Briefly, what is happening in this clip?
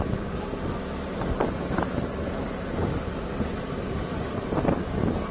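Ferry engine droning steadily, heard from the open deck, with wind buffeting the microphone in a few short louder gusts.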